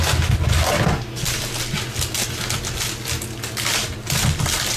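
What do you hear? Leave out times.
A Panini Select basketball card box being opened and its foil packs handled: scattered taps and knocks.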